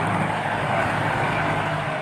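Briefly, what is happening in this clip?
Ford 6640 tractor's diesel engine running hard through its tall straight exhaust stack while its front blade pushes soil. The engine note swells and eases as the load changes.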